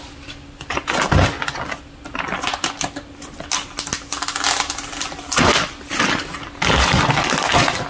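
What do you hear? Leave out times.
Clear plastic zip-top bag crinkling as peanut butter cookies are handled into it, with scattered crackles.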